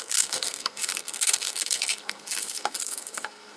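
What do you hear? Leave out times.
Thin clear plastic packaging crinkling and crackling in quick irregular clusters as a small potted plant is worked free of its plastic container.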